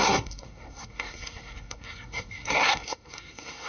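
Metal zipper on a faux-leather wallet being pulled in two short rasps, one right at the start and one near the end, with light handling clicks in between.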